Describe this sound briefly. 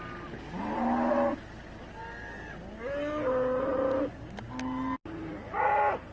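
Cattle mooing repeatedly.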